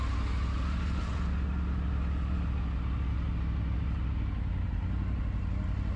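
Motorcycle ridden slowly in town traffic, its engine running at a steady low rumble with road noise.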